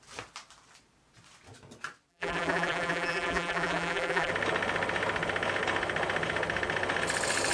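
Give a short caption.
Metal-turning lathe machining a cast flywheel, running with a fast rattle and a high cutting hiss.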